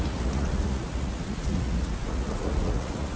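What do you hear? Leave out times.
Steady rain with rolling thunder: low rumbles swell and fade.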